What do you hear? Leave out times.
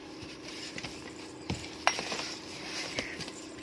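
Scattered light clicks, knocks and rustles of a child moving around inside a car and wiping it clean with a duster, over a faint steady hum.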